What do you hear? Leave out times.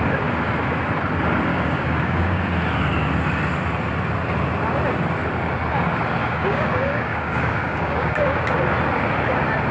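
Steady road traffic on a city bridge.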